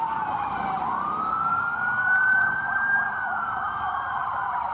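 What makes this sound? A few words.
siren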